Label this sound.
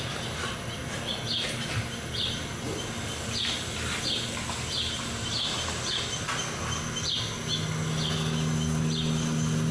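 bird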